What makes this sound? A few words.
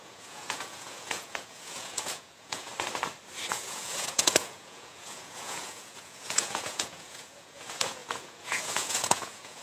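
snow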